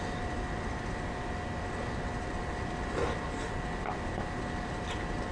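Steady background hum and hiss, with two light clicks about four seconds in: chopsticks tapping against a plastic food container.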